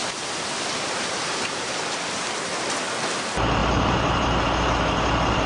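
Heavy driving rain and wind, a steady loud hiss of a severe storm. About three and a half seconds in it cuts off abruptly to a different steady low rumble with a faint hum.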